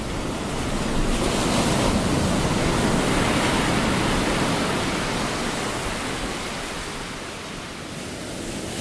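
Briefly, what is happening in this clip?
Sea waves breaking and washing up a sandy beach: three long surges of surf that build and fade.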